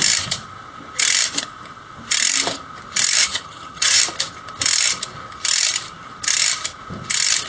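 3D-printed wind-up fan being wound by hand: the plastic winding mechanism gives a short burst of clicks with each turn of the key, nine turns about a second apart, tensioning a spring taken from a tape measure.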